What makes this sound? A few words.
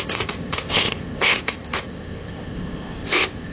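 tape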